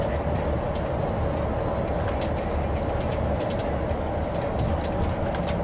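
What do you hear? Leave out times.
Cabin noise inside a coach bus driving at road speed: the low rumble of the engine and tyres, with a steady hum running through it.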